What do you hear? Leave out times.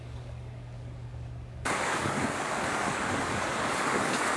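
Sea surf washing against a rocky shore.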